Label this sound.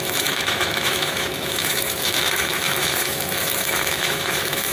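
welding arc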